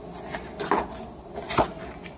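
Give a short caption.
Tarot cards being handled and dealt from a hand-held deck onto a cloth-covered table.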